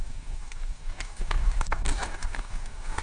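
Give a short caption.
Heavy low rumble of wind buffeting a handheld microphone outdoors, with scattered clicks and knocks from handling.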